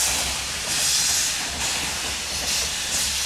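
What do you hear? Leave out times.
Steam locomotive sounding its whistle in a series of sustained tones.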